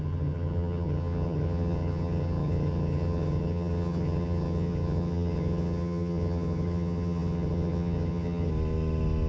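Puch Maxi 50cc two-stroke moped engine running steadily while riding, its note wavering slightly and shifting a little near the end.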